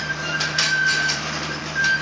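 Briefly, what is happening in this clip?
Gabion (hexagonal wire netting) machine running: a steady motor hum under irregular metallic clicking and clattering from the wire-twisting mechanism, with a high thin whine that comes and goes.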